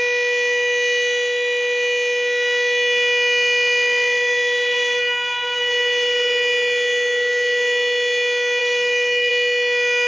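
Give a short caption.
Volunteer fire station's alarm siren sounding one loud, steady tone that holds its pitch without rising or falling: a commemorative signal.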